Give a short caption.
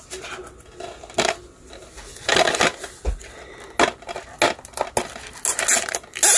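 Plastic shrink wrap being slit with a knife and torn off a DVD case.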